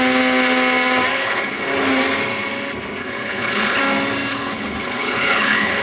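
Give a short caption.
Mini CNC engraving machine cutting wood with a V-bit: the spindle runs steadily under the noise of the cut.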